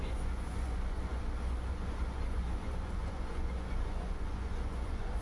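Commuter train's steady, loud low rumble, heard from inside the passenger car.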